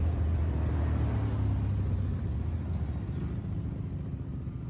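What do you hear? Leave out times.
Engines of a line of quad bikes (ATVs) riding past on a road.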